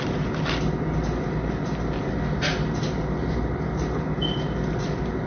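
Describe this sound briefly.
Gloved hands handling a wet rice-paper wrapper, lettuce and shrimp, making a few faint soft clicks and rustles against a steady low room hum.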